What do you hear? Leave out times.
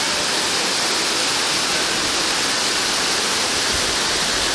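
Loud, steady rushing of a tall waterfall with a free fall of about 100 metres, heard close to its base.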